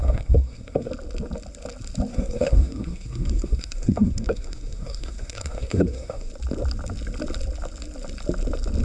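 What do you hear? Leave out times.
Water movement heard through a camera underwater: a muffled low rumble and sloshing that swell and fade irregularly.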